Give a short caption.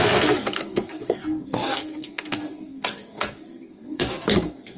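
Electric domestic sewing machine stitching elastic into a hem: a short run of stitches.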